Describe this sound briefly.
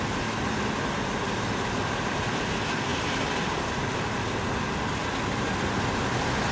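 Double-stack container cars of a BNSF intermodal freight train rolling slowly past.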